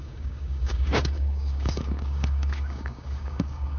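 Handling noise at the car's dashboard: a short scraping rustle about a second in, then several sharp clicks and knocks, over a steady low rumble.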